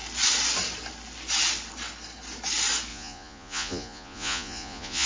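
Hot sauce of butter, hot sauce and honey sizzling in a skillet as it is stirred, the hiss surging about six times at irregular intervals.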